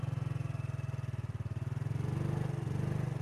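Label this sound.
motorcycle engine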